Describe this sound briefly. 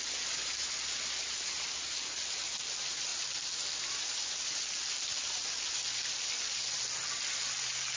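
Water falling in drops and thin streams from an overhanging rock ledge, pattering and splashing onto rock and gravel below. It makes a steady, rain-like patter with no change.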